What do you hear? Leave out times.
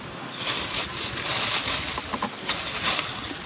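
Forest ambience: continuous high-pitched chirping with scattered small clicks and rustles.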